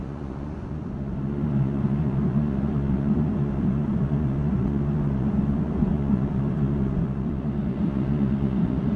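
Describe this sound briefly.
Airliner cabin noise in flight: a steady rumble of airflow and the Airbus A330-300's Rolls-Royce Trent 700 engines.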